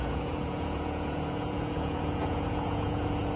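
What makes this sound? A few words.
tow truck hydraulics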